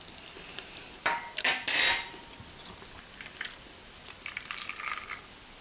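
Cutlery and a glass mug knocking and clinking on the table, loudest in one sharp ringing clink about two seconds in, then faint gulping as a drink is swallowed from the glass mug.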